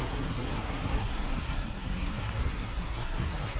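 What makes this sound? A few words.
ocean waves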